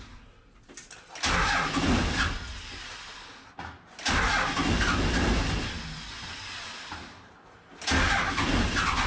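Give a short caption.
GMC truck's engine being cold-started in winter.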